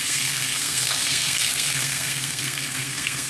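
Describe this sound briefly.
Masala-coated fish frying in shallow coconut oil, sizzling and crackling steadily, as a spatula moves the pieces in the non-stick pan. A steady low hum runs underneath.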